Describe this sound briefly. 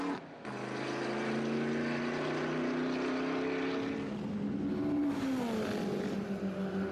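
Vintage racing car engines running hard on a circuit, one car after another. The engine note climbs and drops repeatedly through gear changes and pass-bys.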